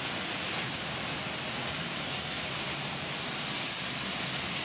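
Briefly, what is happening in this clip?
Steam locomotive, a GWR Castle class 4-6-0, running into the station.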